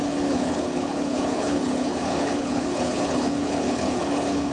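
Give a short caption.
Multiple tie tamper track machine running steadily: its engine and hydraulics make a loud, constant hum.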